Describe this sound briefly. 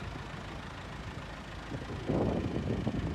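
Backhoe loader's diesel engine idling steadily. Several louder noisy bursts pass over it.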